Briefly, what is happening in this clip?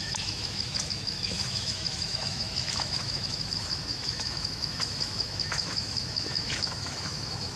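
A steady high-pitched insect chorus, trilling without a break, over a low rumble.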